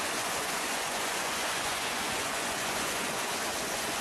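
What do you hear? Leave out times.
Steady rush of falling and running water from a small waterfall and its stream, broken by four short dips in level.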